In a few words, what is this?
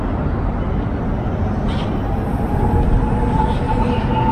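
traffic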